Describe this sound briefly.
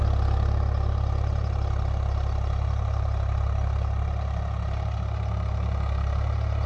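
Diesel farm tractor engines running steadily under load while pulling a tined cultivator through soil.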